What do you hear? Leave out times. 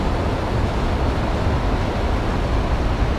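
Surf from small waves breaking and washing up a sandy beach: a steady rush of sea noise.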